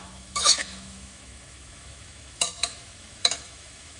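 A utensil scraping and clinking against the side of a stainless steel pot as spaghetti is stirred and tossed: about seven short, sharp strokes at irregular spacing.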